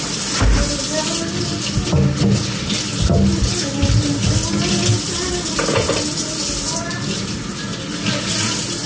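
Kitchen tap running steadily into the sink while dishes are scrubbed and rinsed, with a few sharp knocks and clatters of dishware being handled, the loudest about half a second in and between one and a half and three seconds in.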